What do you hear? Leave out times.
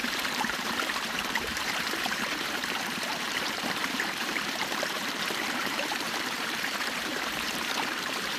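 River running steadily.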